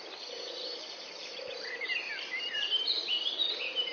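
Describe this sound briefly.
Birds chirping in bursts of short, high, falling peeps that come and go several times, over a steady high-pitched insect-like buzz.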